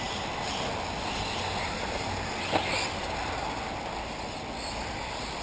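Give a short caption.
Ambience of 1/8-scale electric RC buggies racing on an off-road track.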